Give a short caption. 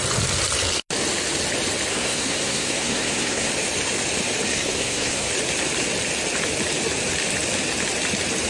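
Small stream running.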